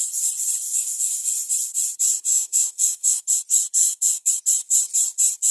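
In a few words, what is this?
insect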